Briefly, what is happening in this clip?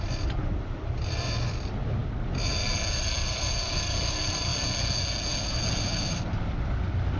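A big-game fishing reel's drag screaming as line is pulled off.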